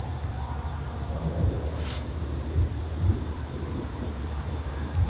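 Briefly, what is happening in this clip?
Steady chorus of insects such as crickets, a continuous high trill, over a low rumble with crackling.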